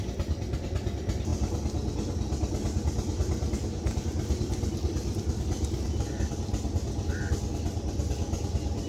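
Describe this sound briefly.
A steady, low, engine-like mechanical drone running without a break.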